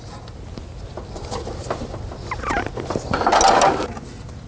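A hand ratchet clicks in short runs as the front control arm's body-mount bolts are snugged down, with light metallic clinks of the socket on the bolt. The loudest, fastest run of clicking comes about three and a half seconds in.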